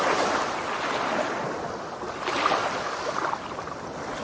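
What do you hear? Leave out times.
Surf washing onto a sandy beach.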